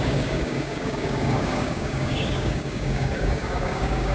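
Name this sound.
car engine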